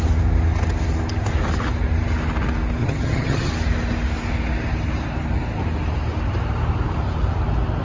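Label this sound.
truck engine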